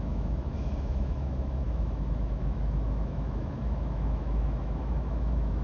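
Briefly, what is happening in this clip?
Low steady hum of a car idling while stopped, heard inside the cabin.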